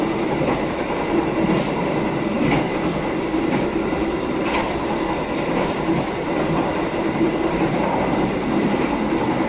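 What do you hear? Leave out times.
Passenger train (KA Wijayakusuma) running along the rails, heard from its rear end. A steady, loud rolling rumble of wheels on track is dotted with scattered sharp ticks.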